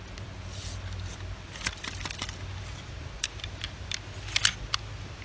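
Ramrod working wadding down the barrel of a muzzle-loading wheel lock pistol: a scatter of light clicks and taps, most of them between about one and a half and four and a half seconds in.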